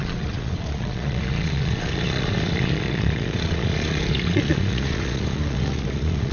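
Sheep grazing close by, cropping short grass with a few faint crunches, over a steady low rumble.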